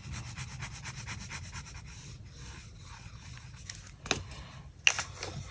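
Liquid glue bottle's applicator tip rubbed back and forth over the back of a small cardstock circle: a faint, fast scratchy rubbing, easing off about halfway through, then two sharp clicks near the end.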